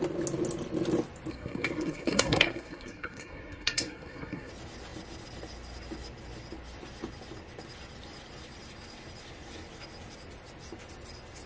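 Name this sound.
whetstone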